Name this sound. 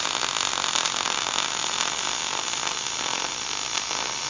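welder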